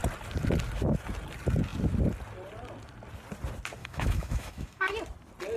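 Handling noise from a phone jostled against clothing: irregular thumps and rubbing, a sharp knock about four seconds in, and brief snatches of voices.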